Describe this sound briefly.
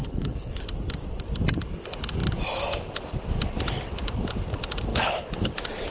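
Steady wind rumble on the microphone and tyre-on-road noise from a road bicycle being ridden, with scattered light ticks.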